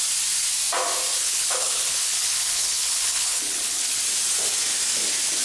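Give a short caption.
Hose-fed spray gun hissing steadily as it mists liquid disinfectant.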